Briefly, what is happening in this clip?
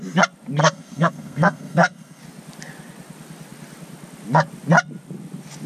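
Canada goose honks.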